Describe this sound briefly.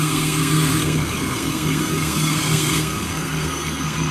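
Automatic wood copying lathe running, its motor humming steadily while the cutter shapes a spinning wooden blank.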